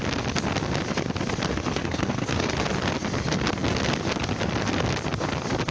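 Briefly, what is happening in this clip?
Loud, steady wind buffeting a microphone held out of a moving passenger train's window, over the continuous running noise of the coaches on the track.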